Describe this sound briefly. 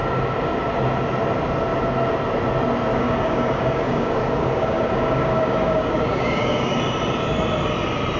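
Taiwan Railways EMU800 electric multiple unit moving along the platform track: steady running rumble with the electric traction motors' whine slowly falling in pitch.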